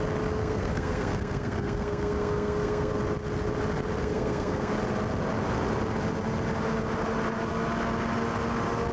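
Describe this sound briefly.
Suzuki Hayabusa inline-four engine running at a steady highway cruise under heavy wind rush on the microphone.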